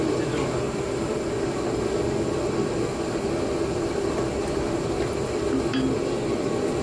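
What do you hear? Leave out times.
Steady background hum in a kitchen.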